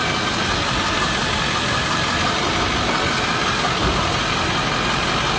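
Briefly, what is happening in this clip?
Ford F-550 roll-off truck running steadily at idle while its hydraulic hoist tilts the dumpster up.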